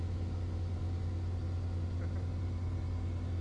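Light helicopter's engine and rotors running steadily, heard from inside the cabin: a loud, even hum with a strong low drone.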